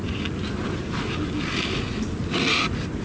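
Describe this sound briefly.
Handling sounds of a plywood folding table as its wooden stake is pressed into grassy ground and its top is fitted: a few short rustles and knocks.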